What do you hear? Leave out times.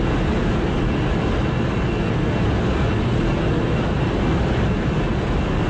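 Loud, steady machinery noise aboard a ship, the main engine running in the background. It holds the same dense, even level throughout, with no distinct knocks or changes.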